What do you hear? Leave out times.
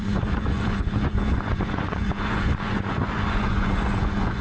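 Jawa Babetta 210 moped's 50 cc two-stroke single-cylinder engine running under way, with wind buffeting the microphone.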